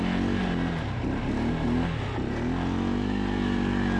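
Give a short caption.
Arctic Cat ATV engine running while being ridden.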